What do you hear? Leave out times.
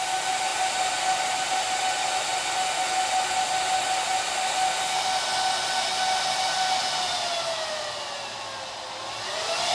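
The fan bank of an HPE ProLiant DL380p Gen8 server running fast with a steady whine.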